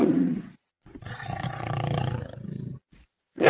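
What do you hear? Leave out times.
Wild cat calling.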